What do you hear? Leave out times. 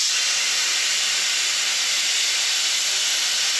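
Plasma torch cutting through steel plate: a loud, steady hiss of the arc and its air jet.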